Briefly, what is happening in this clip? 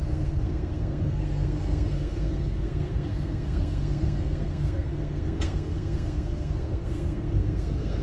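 Dubai Metro train running between stations, heard from inside the carriage: a steady, deep rumble of wheels and running gear, with a few faint clicks.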